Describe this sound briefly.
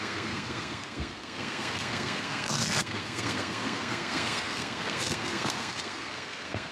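Steady rushing noise of wind and sea on a sailing catamaran's deck, with the rustle of the dinghy's fabric cover being handled.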